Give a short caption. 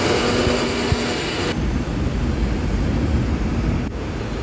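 Diesel double-decker bus engine running as the bus moves off.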